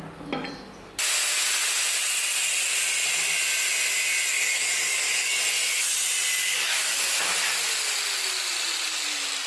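Angle grinder with a thin cut-off disc cutting through a square steel bar: a loud, steady grinding hiss that starts abruptly about a second in and cuts off just before the end, with a faint falling tone near the end.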